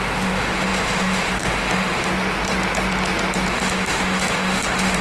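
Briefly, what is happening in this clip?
Scattered small clicks of a precision screwdriver working the tiny Torx screws in a Fitbit Charge 3's case, over a steady low hum.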